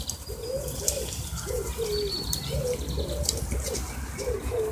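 A pigeon or dove cooing, a run of short, soft low notes repeated one after another, with small birds chirping faintly higher up.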